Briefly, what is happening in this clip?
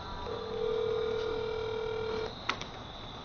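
A smartphone on speakerphone plays the ringback tone of an outgoing call.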